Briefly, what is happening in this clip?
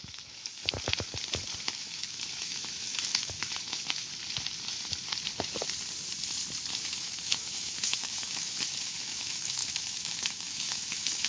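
Dry grass and leaf litter burning in an open ground fire: a dense, steady crackle of many small snaps and pops.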